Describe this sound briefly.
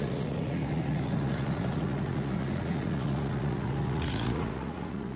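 A 1939 Ford 9N tractor's four-cylinder flathead engine idling steadily.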